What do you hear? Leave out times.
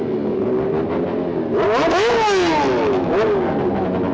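Sport motorcycle engines in a riding group, revved hard several times.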